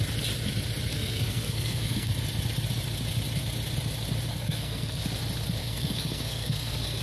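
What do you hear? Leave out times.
Concrete mixer truck's diesel engine running steadily while the drum turns, with wet concrete sliding down the discharge chute as a steady hiss over the engine's low running.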